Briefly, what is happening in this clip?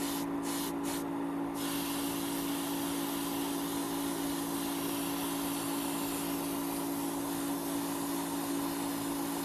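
Iwata Neo airbrush hissing as it sprays paint, cut by short pauses when the trigger is let off.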